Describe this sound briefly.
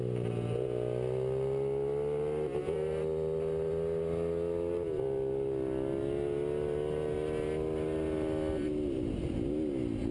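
RAV SM7 pit bike's 160 cc single-cylinder four-stroke engine heard on board at speed. The revs climb through the gears and fall away under braking.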